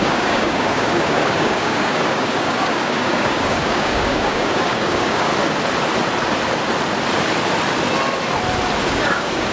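Rushing water of a small mountain creek cascading over rocks into a pool, a steady loud hiss.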